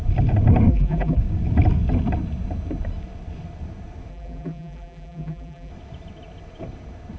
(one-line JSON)
{"title": "Utena, Lithuania, abandoned house", "date": "2018-04-11 10:20:00", "description": "contact mics on the roof of abandoned house", "latitude": "55.52", "longitude": "25.58", "altitude": "100", "timezone": "Europe/Vilnius"}